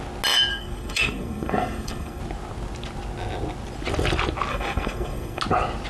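Two small glasses of beer clinked together in a toast about half a second in, a bright short ringing chime, followed by a second sharp tap; after that only faint sipping and handling noises.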